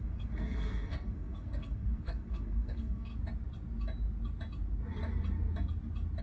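Winterhalder & Hofmeier fusee drop-dial wall clock ticking, faint regular ticks from its pendulum escapement.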